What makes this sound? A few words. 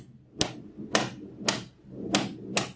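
magnetic balls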